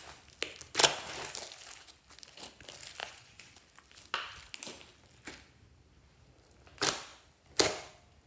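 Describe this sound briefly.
Hands squishing, kneading and stretching glittery slime: wet squelching and crackling in irregular bursts.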